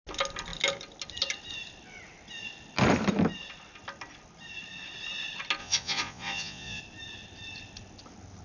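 Hand tools clicking and scraping on the steel of a mini excavator's bucket linkage while a snapped grease zerk fitting is worked on, with one loud metallic clank about three seconds in. High, drawn-out tonal calls repeat behind the tool noises.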